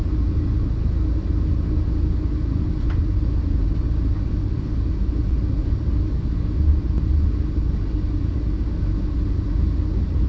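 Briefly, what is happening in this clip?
Steady low rumble in the driver's cab of a BLS MUTZ RABe 515 electric multiple unit.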